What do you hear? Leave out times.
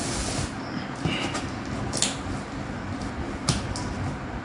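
A blade slicing through packing tape along a cardboard carton's seam.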